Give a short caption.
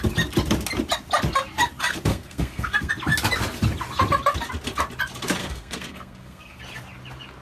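A broiler chicken flapping its wings hard and calling out a few times as it is caught and held upside down by the legs, with scuffling and clatter.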